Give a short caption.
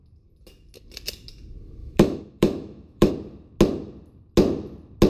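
Dozens of gunshots fired in quick strings of two to four, with short pauses between strings.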